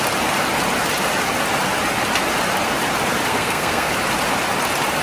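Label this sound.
rain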